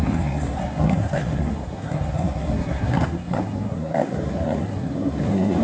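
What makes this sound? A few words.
motorcycle engine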